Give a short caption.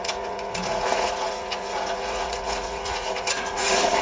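Forest Master FM4DDE electric wood chipper's 2800-watt motor running with a steady whine. Several stretches of crunching come over it as leafy branches are chipped by the drum.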